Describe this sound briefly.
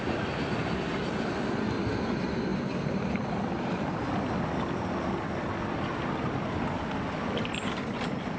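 Milan 7500/7600-series low-floor tram running along street track.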